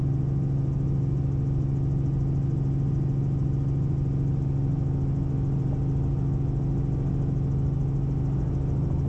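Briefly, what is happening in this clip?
Helicopter in steady flight: an unchanging drone of engine and rotor noise with a strong low hum.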